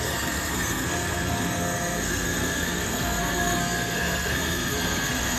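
Robot vacuum running on carpet: a steady whirring hum of its suction fan and brushes with a faint high whine.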